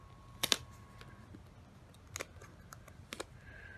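A few light clicks and taps of hands handling paper stickers on a planner page: a sharp double click about two-thirds of a second in, then scattered fainter ticks.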